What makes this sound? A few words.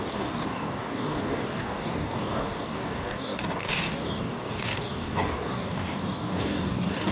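crowd murmur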